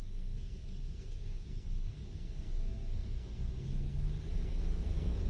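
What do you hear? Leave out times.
A car driving over a cobblestone road, heard from inside the cabin.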